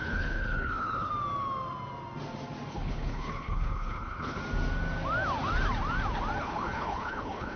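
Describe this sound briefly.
Police sirens wailing, rising and falling slowly in pitch.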